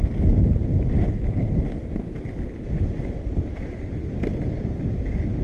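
Skateboard wheels rolling over asphalt: a steady low rumble with a few light clicks, mixed with wind buffeting the microphone.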